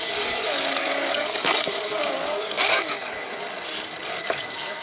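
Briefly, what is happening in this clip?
Electric motors and geartrains of scale RC rock crawlers whining and whirring as they crawl over rock, the pitch wavering with the throttle.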